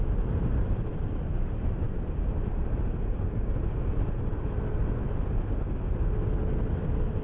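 Wind rushing over the microphone mixed with the steady running of a Yamaha NMAX 155 scooter's single-cylinder engine, cruising at about 70 km/h. A faint steady whine sits under the rumble.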